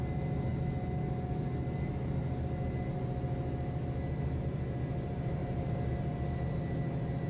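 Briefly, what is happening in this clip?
Mercedes-Benz Conecto city bus under way, heard inside the cabin: its OM 457 hLA six-cylinder diesel runs at a steady pace with a low rumble and a steady high whine.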